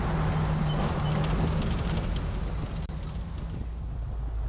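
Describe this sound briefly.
Jeep engine running and tyres rolling on a dirt and gravel forest road while driving, a steady low hum under road noise.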